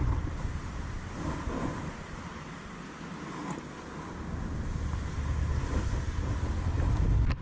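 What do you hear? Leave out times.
Wind buffeting a body-worn camera's microphone in gusts.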